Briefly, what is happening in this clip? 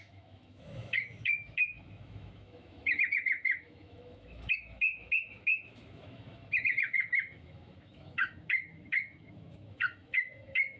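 Female yellow-vented bulbul (trucukan) calling the male with its 'cuk cuk' call.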